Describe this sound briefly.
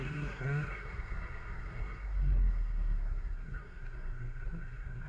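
Arctic Cat M8 snowmobile's two-stroke engine revving up and down again and again as it carves through deep powder, with a steady high whine alongside.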